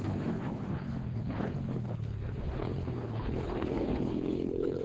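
Small dirt bike engine running close by, with its pitch rising as it revs up about three seconds in.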